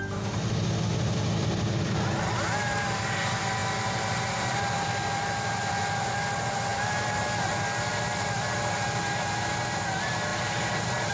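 STIHL MSA 160 C-BQ battery chainsaw's electric motor whining up to speed about two and a half seconds in, then running at a steady pitch as the chain cuts through a log, the pitch wavering slightly under load near the end.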